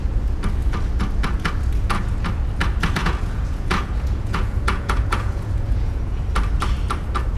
Punto Franco Nord, house, Trieste, Italy - typewriter
sounds of the typewriter, covered with sea salt, rust, lying on the raw stony floor, the only object there, on the ground floor of abandoned house number 25, Trieste old harbor ambience ...